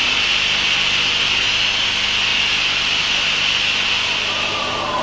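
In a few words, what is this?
hiss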